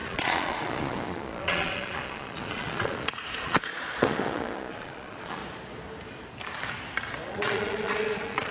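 Hockey skate blades scraping and carving on the ice in several short swells, with a sharp crack about three and a half seconds in, the loudest sound, and a lighter one half a second after.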